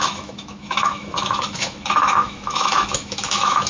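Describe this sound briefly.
Electric spinning butterfly cat toy running, its motor and rotating arm giving a fast clicking rattle that stops briefly a few times and starts again.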